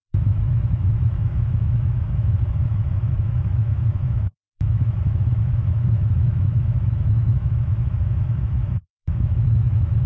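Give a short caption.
Low, steady rumble of a cruise ship's engines passing in the night.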